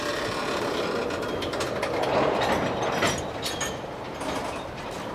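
Freight train of tank cars rolling past, the steel wheels rumbling and clattering on the rails, swelling a little in the middle with a few sharp clacks.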